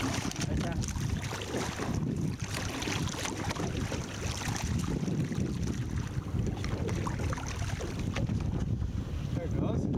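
Steady wind buffeting the microphone over water sloshing along a boat's side, with some splashing as a striped marlin is released by hand at the boatside and swims off.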